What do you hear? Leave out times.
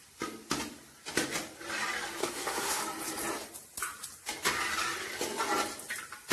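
A perforated metal skimmer scraping and knocking irregularly against an aluminium pan as cashew nuts are stirred and lifted out of hot fat. A frying sizzle runs under the knocks.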